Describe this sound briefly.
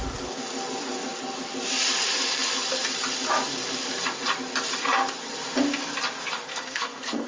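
Water poured into a hot kadai of frying curry, hissing and sizzling, with a metal spatula scraping and clinking against the pan as it is stirred.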